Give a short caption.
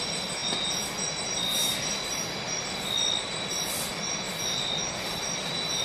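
Night chorus of tropical forest insects, many trilling at once in steady high-pitched tones, some in fast pulsing trains, over an even background hiss.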